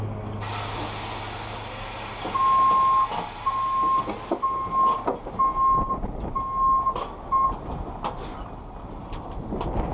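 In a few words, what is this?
tow truck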